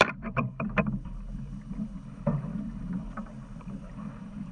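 A boat's engine running with a steady low hum, and a quick run of sharp clicks and knocks in the first second, with one more knock about halfway through.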